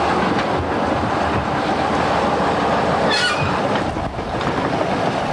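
Small four-wheeled diesel shunting locomotive running slowly past, its engine running steadily. A brief high squeal cuts in about two-thirds of the way through.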